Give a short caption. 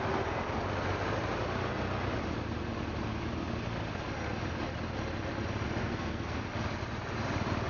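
Motorcycle engine running steadily at low revs while the bike rolls slowly.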